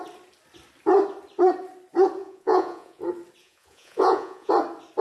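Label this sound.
dog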